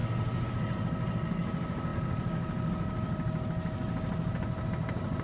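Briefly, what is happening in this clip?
Bell 206 JetRanger helicopter in low flight, heard inside the cabin: a steady turbine whine over the dense, rapid beat of the rotor.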